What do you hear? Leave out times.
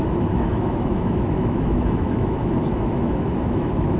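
Steady cabin noise inside a Boeing 737-900ER taxiing, heard over the wing: its CFM56-7B jet engines at taxi power with a low, even rumble.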